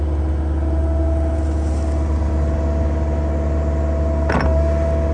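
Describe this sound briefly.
Sany mini excavator running steadily, a low engine hum with a higher steady whine over it, as the bucket digs into hard, rocky ground.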